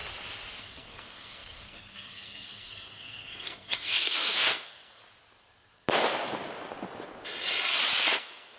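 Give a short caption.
Two firework rockets fired one after the other from an automatic launch stand.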